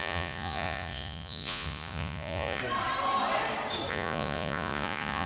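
Indoor floorball game: players' shouts and calls mixed with sharp clicks of plastic sticks and ball, echoing in a large sports hall.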